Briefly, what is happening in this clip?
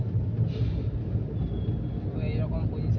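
Suzuki car's engine and road noise heard inside the cabin, a steady low rumble while driving slowly through town traffic.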